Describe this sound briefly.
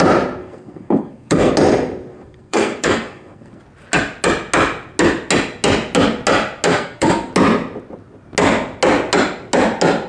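Ball-peen hammer striking a hand chisel driven along a car body's spot-welded sheet-metal seam, the spot welds already drilled out, to split the quarter panel away.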